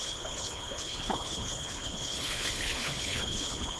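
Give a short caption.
Insects trilling steadily in a high, unbroken drone.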